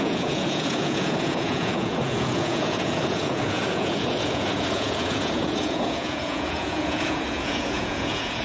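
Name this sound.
electric train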